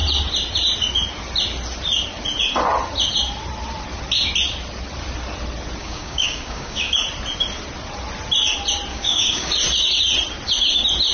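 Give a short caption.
Chicks peeping: many short, high cheeps scattered through, with a few brief soft knocks.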